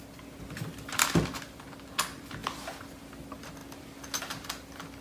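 Scattered light plastic clicks and taps as a Traxxas 4-Tec RC car chassis and its wheels are handled and set down, with a small cluster of clicks about a second in. A faint steady hum underneath.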